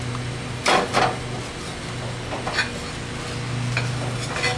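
Metal spatula cutting down through a toasted ciabatta sandwich onto a plate: a sharp knock about a second in, then a few faint clicks and scrapes, over a steady low hum.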